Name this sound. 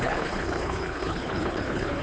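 vehicle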